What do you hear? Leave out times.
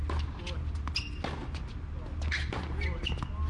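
Tennis rally on a hard court.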